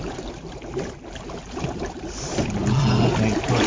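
Hot tub water bubbling and churning around sublimating dry ice, growing louder about two and a half seconds in.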